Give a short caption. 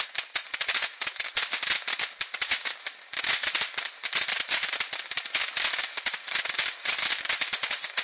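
Weco Überraschungs-Vulkan, a class-2 ground fountain firework, burning.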